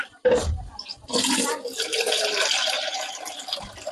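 Water pouring into a bowl to soak tamarind, a steady rushing splash that starts about a second in, after a single knock.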